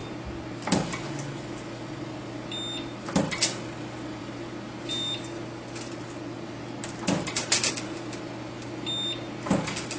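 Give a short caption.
Sunstone CD630DPM2 capacitor-discharge spot welder firing through a hand-held PASP-HP copper-electrode probe at 380 Ws, spot welding corrugated aluminum sheet to a flat aluminum base sheet.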